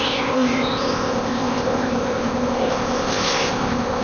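Many honeybees buzzing around the entrance of a wooden hive: a steady hum.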